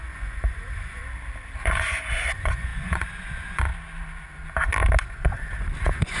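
Wind rumbling over a GoPro in flight under a tandem paraglider, with irregular knocks and rubs as the hand-held camera pole is swung round, busiest near the end.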